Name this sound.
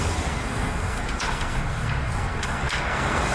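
clicks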